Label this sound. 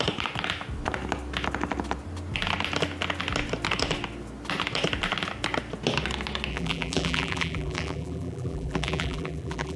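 mechanical keyboard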